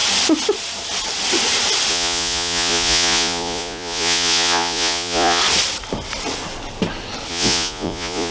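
Dry straw rustling and crunching as it is tossed down and a dog rolls and burrows in it. The rustling is loud for about six seconds, then thins to softer crackles as the dog settles.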